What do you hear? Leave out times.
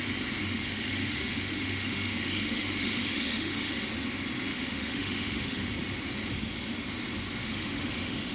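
Helicopter running on the ground with its rotors turning.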